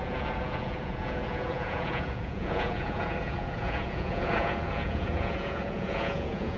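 Small propeller plane flying overhead: a steady engine drone over a low rumble, swelling briefly a few times.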